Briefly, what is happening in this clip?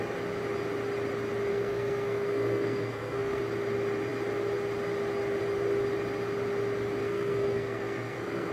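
Workhorse commercial upright vacuum cleaner running steadily while pushed over carpet, its motor giving a constant hum over a loud rush of suction; the hum wavers briefly a few times.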